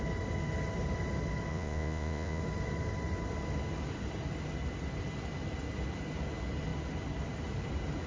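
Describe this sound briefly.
Military helicopter in flight, heard from inside the cabin with the side door open: steady rotor and engine noise with a thin, steady high whine over it.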